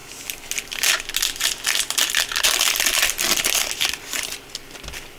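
A Panini Prizm football card pack's foil wrapper crinkling and tearing as it is ripped open by hand, with the crackling thickest about halfway through.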